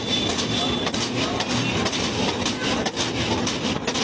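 Steady, loud roadside traffic noise: a continuous din of passing vehicles and engines.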